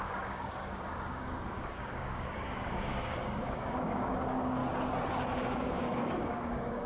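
Road traffic noise with motor vehicle engines running. One vehicle gets louder about four seconds in and eases off near the end.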